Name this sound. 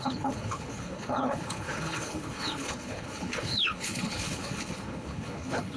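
chicken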